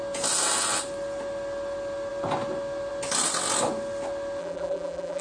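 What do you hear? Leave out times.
ARCCAPTAIN MIG200 MIG welder laying short stitch welds along the seam of a sheet-metal quarter-panel patch.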